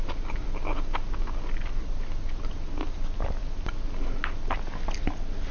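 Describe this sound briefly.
A person chewing a steamed, marinated artichoke close to a clip-on microphone: a steady run of small wet mouth clicks and soft chewing noises, which she calls kind of squeaky.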